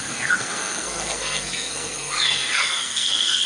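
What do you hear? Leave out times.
Tropical forest ambience: many birds whistling and chirping in short gliding calls over a steady high drone, with one longer call that slowly falls in pitch late on.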